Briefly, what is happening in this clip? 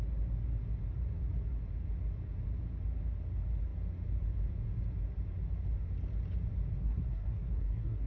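Steady low rumble inside a moving car's cabin on a snow-covered road: tyre, engine and wind noise, with a few faint ticks.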